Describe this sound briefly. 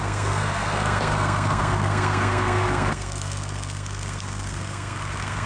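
Rural outdoor ambience.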